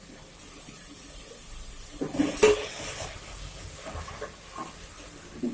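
Sliced onions frying in oil in an aluminium pot, a faint steady sizzle, with a metal spatula scraping and clicking against the pot about two and a half seconds in as they are stirred.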